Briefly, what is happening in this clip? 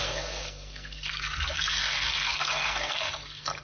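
Milk poured from a glass bowl into a non-stick pan.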